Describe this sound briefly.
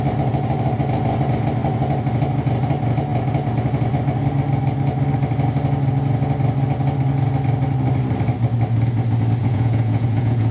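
2002 Arctic Cat ZR 800 snowmobile's two-stroke twin engine, freshly rebuilt, running steadily at idle.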